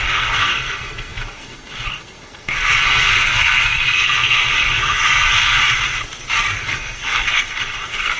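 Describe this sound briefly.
Skis sliding and scraping over snow on a downhill run, a hissing scrape that rises and falls, with a low wind rumble on the microphone underneath.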